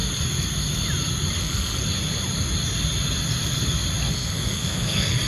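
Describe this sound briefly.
Insects chirring steadily, some in a fast pulsing rhythm, over a low steady rumble, with a few short falling squeaks scattered through.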